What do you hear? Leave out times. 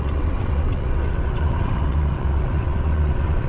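Semi truck running at steady highway speed: a constant low engine drone with road noise, and a few faint steady tones riding above it.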